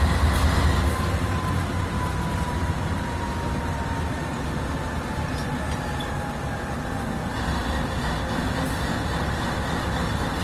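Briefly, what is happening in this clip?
Diesel locomotives running under load during yard switching.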